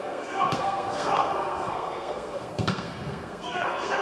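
A football being kicked twice on an indoor artificial pitch, two sharp thuds that echo in a large hall, over players' voices calling out.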